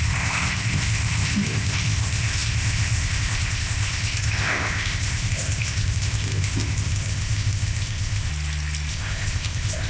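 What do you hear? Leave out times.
Steady rain falling on wet ground and puddles, an even hiss, with a constant low hum underneath.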